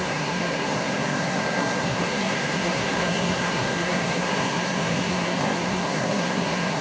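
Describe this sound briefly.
2006 Guardian 4-ton central air conditioner condensing unit (Bristol compressor, A.O. Smith fan motor) running steadily: an even rush of air with a steady hum underneath.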